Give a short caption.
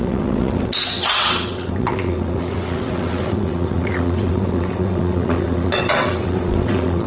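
A metal fork clinks and scrapes against a ceramic bowl.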